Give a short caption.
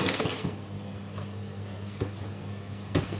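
Cardboard box and plastic packaging being handled while an RC crawler truck is lifted out.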